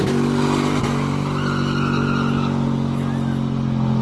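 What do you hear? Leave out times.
Stock GMC Sierra 5.3 L V8 with long-tube headers, a catless Y-pipe and a 4-inch tip.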